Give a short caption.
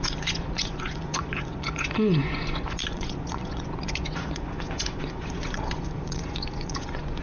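Bubble gum being chewed and smacked close to the microphone: scattered wet mouth clicks.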